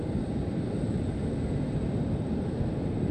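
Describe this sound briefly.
Boeing 737 jet airliner's engines at takeoff power through the takeoff roll and climb-out.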